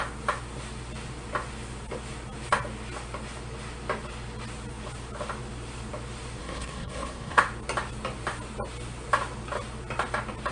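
A cooking utensil stirring sliced paprika (bell pepper) in a frying pan over a steady light sizzle, with irregular taps and scrapes against the pan that come in quicker clusters near the end.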